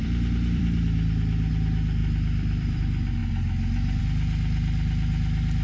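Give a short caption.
A motor engine running at idle.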